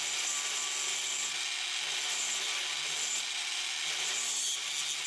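Dremel rotary tool running steadily while its bit grinds away excess solder on a metal model part.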